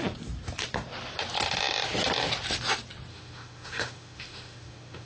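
Beagle puppy chewing and tugging at a paper tag on a plush toy: faint paper crinkling and rustling in short bursts, with a few small clicks.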